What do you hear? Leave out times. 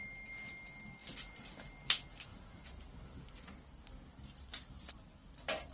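Wood fire crackling in a clay hearth, with scattered sharp clicks and pops and a few louder knocks as sticks are fed in and shifted.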